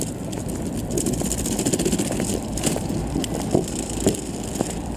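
Stroller wheels rolling over stone paving, a steady rumble with a constant light rattle and clicking.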